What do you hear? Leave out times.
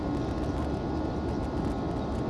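Steady jet engine and airflow noise heard inside the cabin of an Airbus A320-family airliner climbing after takeoff, with a faint steady whine above the low rumble.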